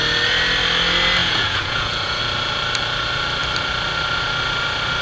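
Kawasaki Ninja 300 parallel-twin engine running under way, its note climbing gently over the first second or so and then holding steady.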